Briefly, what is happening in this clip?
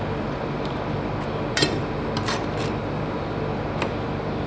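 Metal spatulas and a small knife chopping chocolate candies on a frosted ice-cream cold plate: scattered sharp clicks and taps of steel striking the plate.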